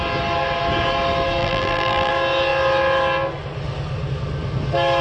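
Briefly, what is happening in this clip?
BNSF freight locomotive sounding its multi-chime air horn as it approaches a grade crossing.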